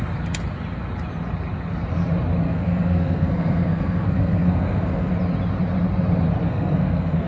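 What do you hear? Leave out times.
Steady low hum of the jon boat's motor running.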